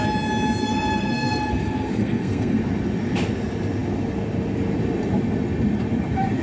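Express train coaches rolling steadily past along the platform as the train pulls into the station, a continuous rumble. A single horn blast is held for about two seconds at the start, and there is one sharp click about three seconds in.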